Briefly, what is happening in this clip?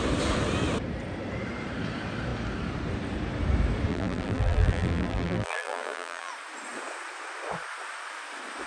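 Outdoor city ambience: wind on the microphone over distant street traffic.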